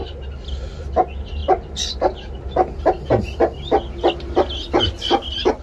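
Broody hen clucking in a steady series of short clucks, about two to three a second: the calling cluck that a mother hen uses to keep her brood, here guinea fowl keets, close to her.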